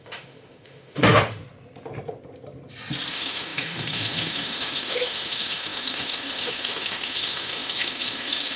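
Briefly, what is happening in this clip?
Kitchen tap running into a stainless steel sink while hands are washed under it.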